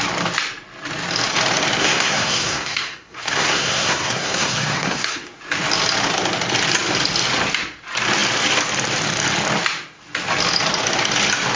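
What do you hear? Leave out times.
Silver Reed LK150 knitting machine carriage pushed back and forth across its plastic needle bed, knitting six rows.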